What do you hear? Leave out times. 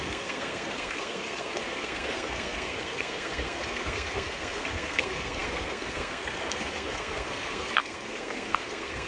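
River water flowing steadily.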